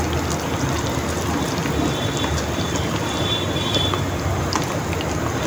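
A hand beating thick, coarse-ground moong dal batter in a metal bowl: faint, wet squelching.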